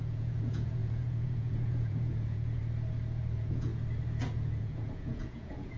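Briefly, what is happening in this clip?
Diesel railcar running along the line: a steady low engine drone under power over rumbling wheel and track noise, with scattered sharp clicks.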